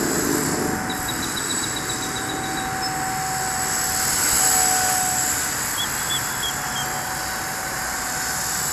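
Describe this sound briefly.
Blade 180 CFX electric RC helicopter in flight: a steady high whine from its motor and rotors that swells and eases in loudness.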